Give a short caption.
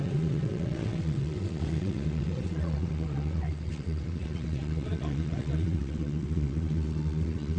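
Motorcycle engine running at low revs as the bike rides slowly by, a steady low rumble.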